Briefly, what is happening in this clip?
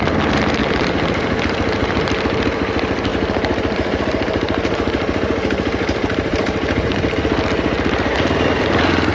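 Hero Xpulse 200 single-cylinder motorcycle engine running on the move, its pitch rising and falling with throttle changes.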